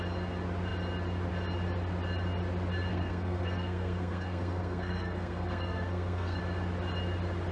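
Amtrak Acela Express electric power car rolling slowly alongside the platform with a loud, steady low hum, while its bell rings over and over.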